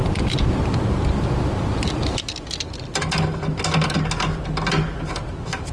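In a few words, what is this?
refrigerant hiss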